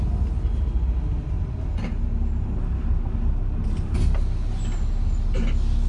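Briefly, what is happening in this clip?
Steady low rumble of a moving bus heard from inside: engine and road noise, with a few short clicks and rattles.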